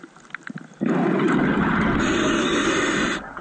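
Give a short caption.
Scuba diver breathing through a regulator underwater on air.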